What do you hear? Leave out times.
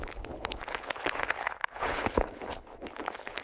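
Bubble wrap crinkled and squeezed in the hand right at the microphone.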